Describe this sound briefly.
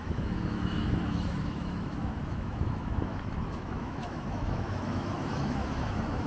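Road traffic: cars and engines passing on a busy street, a steady rumble of engines and tyres.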